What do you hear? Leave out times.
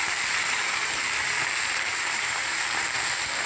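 Cauliflower stems, aubergine and potato sizzling steadily in hot oil in a steel wok, with a couple of short clicks.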